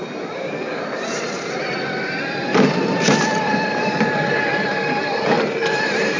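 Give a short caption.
Electric motor and gear drivetrain of an Axial SCX6 1/6-scale RC rock crawler whining as it climbs over boulders.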